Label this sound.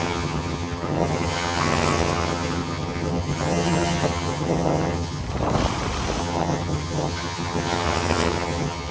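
waves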